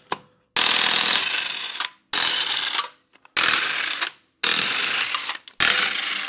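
Cordless impact wrench hammering lug nuts off a 1991 Ford F-150's front wheel, in five bursts of about a second each with short pauses as it moves from nut to nut.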